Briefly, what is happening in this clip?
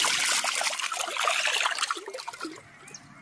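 Water splashing and trickling as a catfish is let back into the river.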